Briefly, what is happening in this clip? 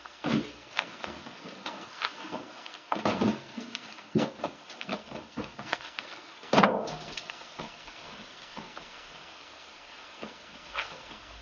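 Irregular wooden knocks and clatters from wood being worked or handled.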